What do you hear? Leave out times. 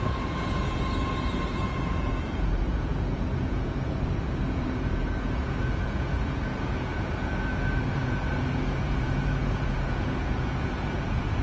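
A Great Western Railway Class 802 intercity train passing through a station: a steady rumble of wheels on rail, with several high whining tones that fall slowly in pitch as it passes.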